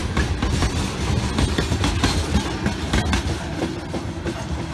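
Freight train of tank cars rolling past close by: a steady low rumble with the wheels clicking irregularly over the rail joints, easing off a little near the end.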